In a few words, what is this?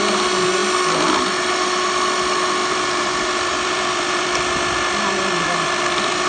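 hand mixer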